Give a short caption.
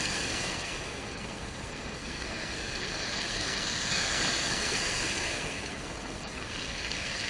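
Small sea waves breaking on a pebble beach and washing back over the stones.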